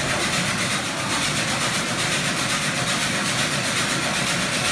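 A machine running steadily in the workshop, a continuous even whir with no separate knocks or pauses.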